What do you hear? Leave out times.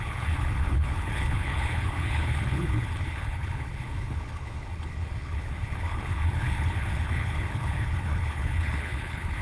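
Wind rushing over the microphone of a paraglider in flight.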